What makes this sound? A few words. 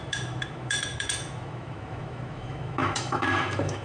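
spoon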